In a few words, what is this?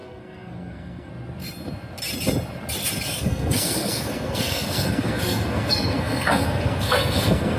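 freight train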